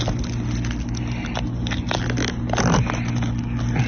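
Clear plastic shrink wrap being torn and crinkled off a small cardboard AirPods box, with scattered sharp crackles that bunch up in the second half.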